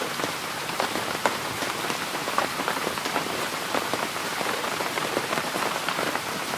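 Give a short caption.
Steady rain.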